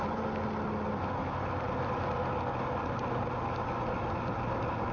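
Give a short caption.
Steady, loud rushing noise and hum of a road bicycle moving fast, picked up by a bike-mounted camera.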